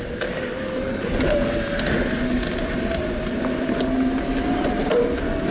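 Bicycle rolling along a dirt trail: a steady hum that slowly rises in pitch, with scattered clicks and rattles and two louder knocks from bumps, a little past four and a half seconds in and again near the end.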